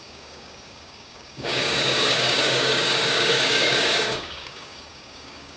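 Front-loading washing machine running water through itself: a loud rush of water with a steady low hum starts abruptly a little under one and a half seconds in and stops about three seconds later.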